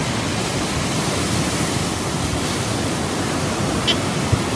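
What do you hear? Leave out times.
Steady rush of surf.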